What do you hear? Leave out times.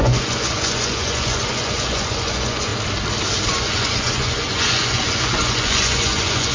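Food sizzling in a frying pan while being stirred.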